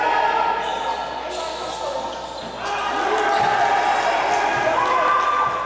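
Live sound of an indoor basketball game: a ball bouncing on the hardwood court amid players' and onlookers' voices.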